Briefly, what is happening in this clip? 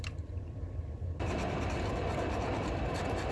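Light scratches, rubs and clicks of work on an amplifier circuit board over a low hum.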